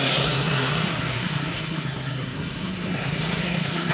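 A Toyota Innova MPV's engine running steadily as it drives slowly over the railway crossing and past, loudest at the start, with motorcycles passing close near the end.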